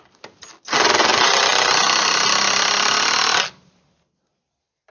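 A few light clicks, then a cordless power driver running for about three seconds, driving a screw into a wooden support board.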